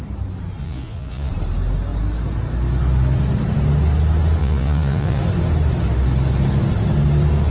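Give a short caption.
Renault PR100.3 bus's 9.8-litre six-cylinder turbo diesel and ZF automatic driveline heard from inside the cabin.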